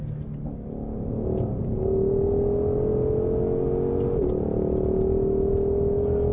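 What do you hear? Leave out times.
Ford Shelby GT500's supercharged 5.2-litre V8 heard from inside the cabin under hard acceleration: the revs rise in a series of pulls, each ended by a quick upshift that drops the pitch.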